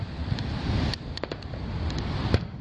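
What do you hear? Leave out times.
Aerial fireworks shells bursting.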